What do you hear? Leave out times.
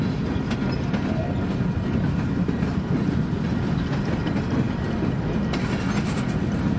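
Freight train rolling on the rails in a steady, continuous rumble, with occasional sharp clicks from the wheels.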